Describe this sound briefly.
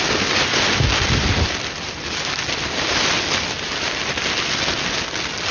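Thin orange-and-silver Survive Outdoors Longer Mylar emergency blanket crinkling and rustling, in irregular loud flurries, as it is pulled and wrapped around the body.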